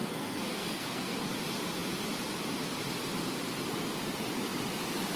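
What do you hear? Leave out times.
Heavy surf breaking and white water surging over and around an ocean rock pool, heard as a steady, even rush of water.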